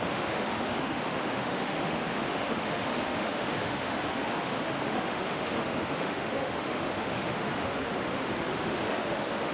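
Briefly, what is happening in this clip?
Whitewater rapids of a river canoe slalom course rushing steadily, an even, unbroken wash of water noise.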